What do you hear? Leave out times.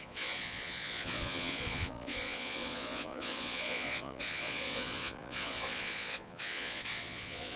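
Aerosol rattle can of pearl white paint spraying onto a crash helmet in short passes.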